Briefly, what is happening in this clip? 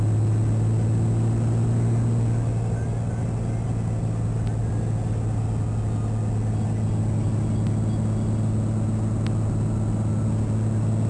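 A 1999 Dodge Ram 3500's 5.9-litre Cummins turbo-diesel straight-six, heard from inside the cab under way.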